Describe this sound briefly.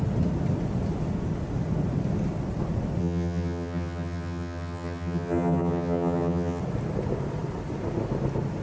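Thunder rumbling over steady city rain during a summer storm.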